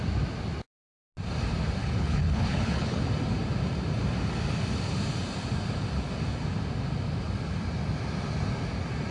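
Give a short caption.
Heavy surf surging and breaking against rocky sea cliffs, the wash swelling and easing in long waves, with wind rumbling on the microphone.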